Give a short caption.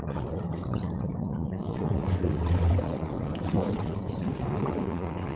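Seawater lapping and gurgling among shoreline rocks, a steady wash of small sounds.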